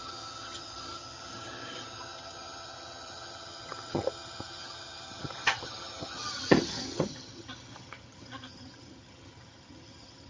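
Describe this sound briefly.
Motors of a Sky-Watcher GoTo telescope mount whining steadily as it slews to a new target.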